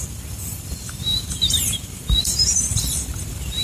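Birds chirping faintly, a few short high calls scattered through, over a low outdoor rumble, with a soft click a little past two seconds.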